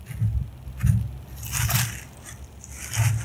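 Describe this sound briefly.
Rustling and scraping of wool clothing and dry leaf litter close to the microphone, in a string of uneven bursts with low handling thumps, as someone moves about and sits down.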